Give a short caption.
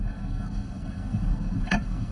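Small sailboat under way: water slapping and splashing against the hull in irregular bursts, with sharp knocks from the boat and a low wind rumble on the camera's microphone.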